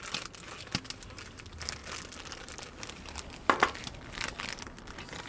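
Plastic packaging being crinkled and rustled by hand, with many small handling clicks and one sharp knock a little under three and a half seconds in.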